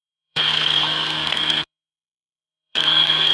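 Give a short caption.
Antique Chrysler outboard motor running steadily at speed, a constant drone with a high whine over water and wind noise.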